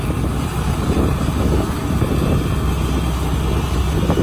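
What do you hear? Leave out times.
Tracked rice combine harvester running steadily under load as it cuts and threshes rice, its engine hum mixed with rough mechanical noise.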